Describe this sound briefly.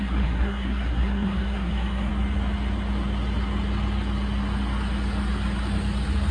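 N-scale model trains running on the layout: a steady mechanical hum of the small electric motors and wheels on the track.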